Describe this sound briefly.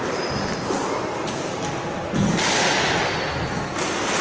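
Squash balls thudding against court walls in a reverberant squash hall.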